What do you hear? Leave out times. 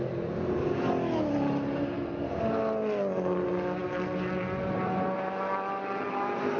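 Several racing cars passing one after another at speed, their engines' pitch dropping as each one goes by. The passes overlap.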